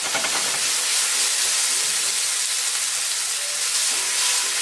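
Undrained spaghetti, still wet with cooking water, dropped into a hot pan of olive oil and garlic and sizzling loudly. The sizzle starts suddenly and holds steady.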